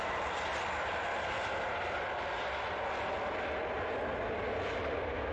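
Twin jet engines of an Airbus A320-family airliner rolling on the runway, a loud, steady roar.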